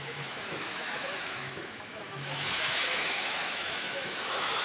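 Steam locomotive 475.101 pulling out with its train, hissing steam in long swells that fade and return, loudest about three seconds in.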